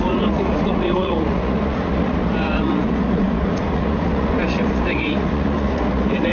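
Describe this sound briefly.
Loud, steady machinery drone with a constant low hum, unbroken throughout, with scattered small clicks and taps of metal parts being handled.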